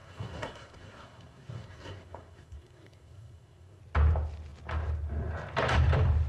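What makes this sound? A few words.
door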